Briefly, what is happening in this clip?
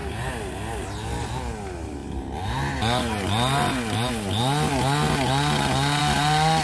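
Small two-stroke chainsaw cutting bamboo poles.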